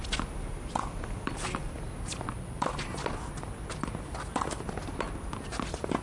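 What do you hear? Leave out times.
Tennis ball being hit against a practice wall.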